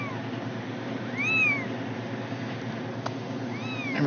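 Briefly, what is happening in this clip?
Week-old kittens mewing.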